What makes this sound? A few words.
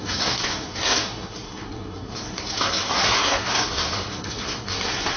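foil wrapper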